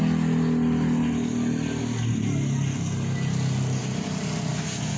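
A motor running steadily, its pitch dropping about two seconds in.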